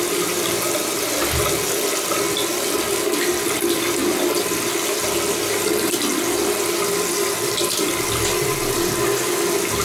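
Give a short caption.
Bidet tap running, a thin stream of water splashing into the ceramic bowl and drain, with a cat's paws and head interrupting the stream.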